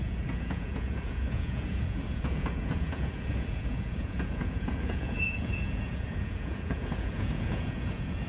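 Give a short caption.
Freight train of coal hopper cars and tank cars rolling past, with a steady rumble and clatter of wheels on the rails.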